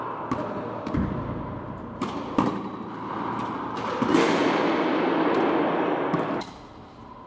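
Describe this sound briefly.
Frontenis rally: a rubber ball struck by rackets and smacking off the fronton wall and floor, sharp irregular impacts ringing in a large hall, with voices in the background.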